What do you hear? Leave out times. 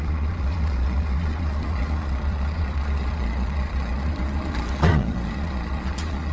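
Diesel engines of an excavator and a dump truck running steadily while the excavator loads ash logs into the truck's metal dump body.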